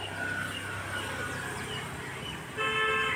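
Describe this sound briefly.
Roadside street ambience with birds chirping.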